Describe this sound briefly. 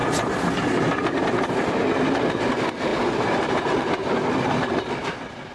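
Steam-hauled passenger train behind a GWR 94xx pannier tank passing close by.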